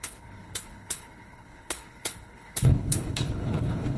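Gas hob burner's electric igniter clicking about eight times, then the gas catches with a low puff about two and a half seconds in, the loudest moment, and the burner keeps burning with a steady low rush of flame.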